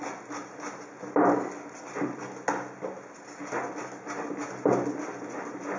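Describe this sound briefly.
Wire whisk beating thick cake batter in a mixing bowl, working in the baking powder: a soft wet churning with quick irregular taps and several louder knocks of the whisk against the side of the bowl.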